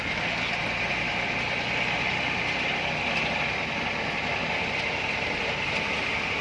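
Steady engine and road noise of a moving vehicle, heard from inside the cab.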